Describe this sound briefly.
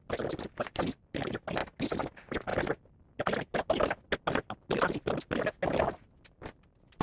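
Irregular rustling, scraping and clicking of cables and small computer parts being handled and sorted by hand.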